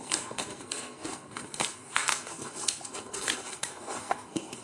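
Utility knife cutting and scraping into a stiff bead-foam case insert: a quick, irregular string of crisp scratches and clicks.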